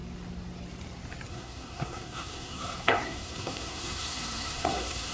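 A seasoned ground-beef patty laid into a preheated cast-iron skillet, the sizzle building from about halfway through. A few light knocks of the wooden spatula on the pan, the sharpest a little after two and a half seconds in.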